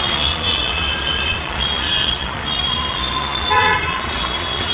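Road traffic with car horns honking: several separate horn blasts over a steady traffic noise, the clearest a little under four seconds in.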